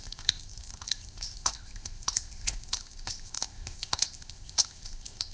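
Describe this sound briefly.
Hands rubbing and moving right against the ears of a binaural microphone, giving a dense, fine crackling close to the ear.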